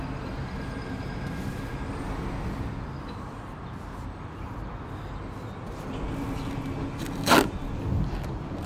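A sharp knock about seven and a half seconds in, with two smaller clacks near the end, as painting tools are handled on a narrowboat's steel roof. Behind it is a faint steady hum.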